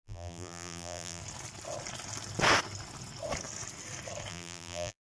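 Pan of eggplant, pepper and tomato stew simmering, a soft steady bubbling hiss, with one sharp knock about two and a half seconds in and a smaller one a second later.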